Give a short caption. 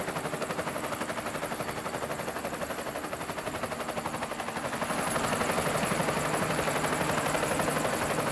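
Helicopter rotor blades chopping rapidly and steadily with the engine running, heard from inside the cabin as it comes in to land on its pad.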